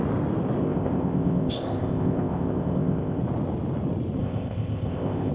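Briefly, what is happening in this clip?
Motorcycle riding along a road, heard from on the bike: a steady mix of engine and wind noise.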